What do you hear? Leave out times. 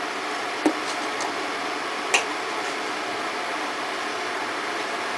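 A metal spoon taps and clinks against a glass spice jar and a steel cooking pot as spices are spooned and shaken into dal.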